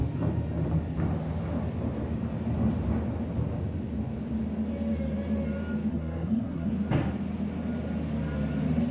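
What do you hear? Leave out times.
Komatsu compact wheel loader's diesel engine running steadily.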